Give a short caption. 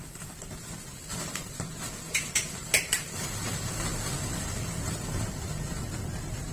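Gas stove burner flame hissing under chicken gizzards on a wire roasting grate, with the meat sizzling.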